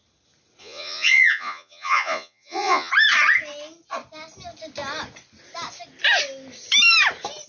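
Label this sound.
toddler laughter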